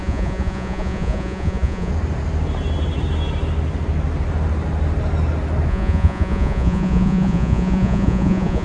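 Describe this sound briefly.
Steady road vehicle noise with a constant low rumble.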